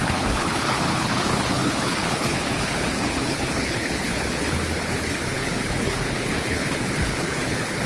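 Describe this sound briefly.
Creek water rushing over rocks and small cascades, running full after rain.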